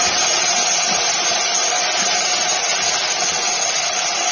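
Cubed potatoes sizzling steadily in hot oil in an aluminium pressure cooker, a frying hiss.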